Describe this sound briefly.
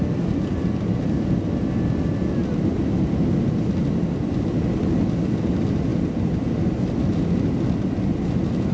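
Cabin noise of a Boeing 767-300 airliner climbing after takeoff: a steady rumble of jet engines and airflow heard from a window seat over the wing.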